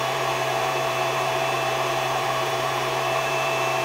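Steady low electrical hum with a faint higher steady tone over it, unchanging throughout.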